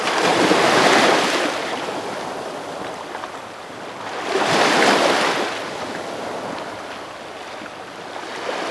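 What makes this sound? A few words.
sea waves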